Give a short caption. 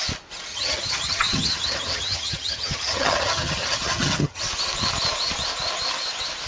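A small sumo robot's electric gear motors whining as it drives and pushes snow across paving tiles, cutting out briefly several times.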